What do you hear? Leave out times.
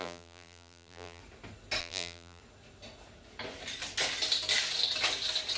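A spatula scraping and knocking against a wok while clams in their shells are stir-fried, the shells clattering, in spells of stirring with short pauses between.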